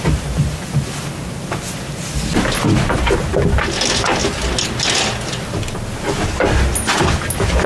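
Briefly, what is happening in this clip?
Bedding and blankets being handled and rustled, with scattered irregular knocks and bumps against wood.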